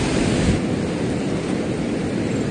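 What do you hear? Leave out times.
Steady rushing noise of sea surf and wind blowing over the microphone, with small gusty low rumbles.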